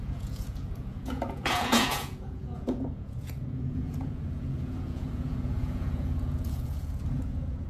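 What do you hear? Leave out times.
Double-sided adhesive tape being handled.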